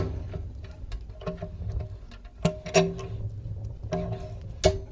wood stove handle turning 01
In this clip, I mess around with a woodstove's handle. It's nice and squeaky :) You can hear woodstove heating up in the background.